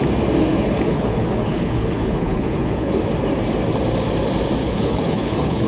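Steady low rumbling background noise with a faint hiss, even throughout and with no distinct events.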